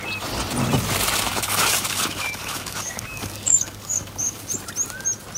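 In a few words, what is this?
animal call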